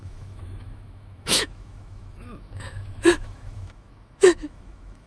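A woman's short, sharp gasping breaths, three of them a second or more apart, as she fights back tears.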